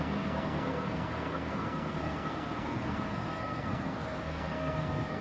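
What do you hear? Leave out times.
Northern class 158 diesel multiple unit running, a steady drone of several held pitches over a rumble.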